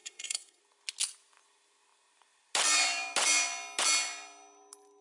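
A semi-automatic pistol fires one shot of a light reduced handload (2.5 grains of powder) about two and a half seconds in, followed within a second by sharp metallic clangs and a fading ring from the steel plate target. The load is too light to lock the slide back. A few faint handling clicks come before the shot.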